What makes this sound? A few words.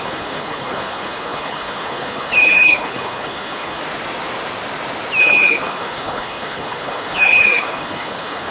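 warbler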